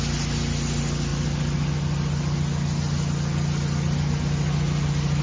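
Engine-driven high-pressure water jetting unit running steadily: a constant low engine-and-pump hum with the hiss of the water jet over it.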